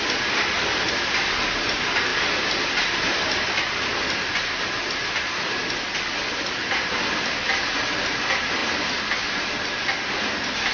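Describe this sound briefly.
Double-twist hexagonal wire netting machine running: a loud, steady, dense clatter of many small metal ticks.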